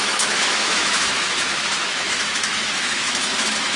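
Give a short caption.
N gauge model train running on the layout's track: a steady rushing hiss of wheels and motor.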